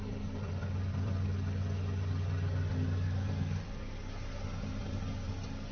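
Kubota U-20 mini excavator's diesel engine running steadily while the boom and arm are worked. Its note steps down a little about four seconds in.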